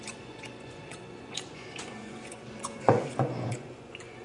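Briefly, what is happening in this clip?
A person chewing a mouthful of food.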